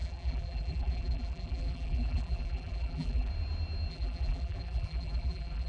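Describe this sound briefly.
Indian Railways passenger coaches rolling past over the tracks: a steady low rumble of wheels on rail with a thin, steady high whine over it.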